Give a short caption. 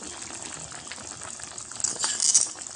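Chicken simmering in broth in a metal pan, a steady bubbling hiss.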